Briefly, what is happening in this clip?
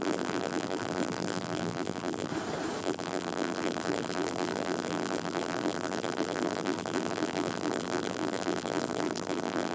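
DB Schenker Class 60 diesel locomotive (60015), with its eight-cylinder Mirrlees engine, idling while stopped at a signal. The engine gives a steady, loud drone with a fast, even beat.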